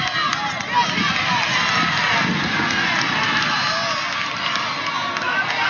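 Many overlapping voices shouting during an outdoor football match, as players and onlookers call out while play runs on, with a sharp knock about a second in.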